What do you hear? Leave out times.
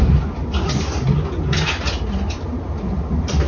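Clothes hangers clicking and scraping on a closet rod as baby clothes are hung, with cloth rustling.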